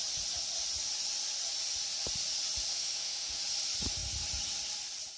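Compressed-air paint spray gun hissing steadily while spraying grey paint, with a few faint knocks. The hiss fades out near the end.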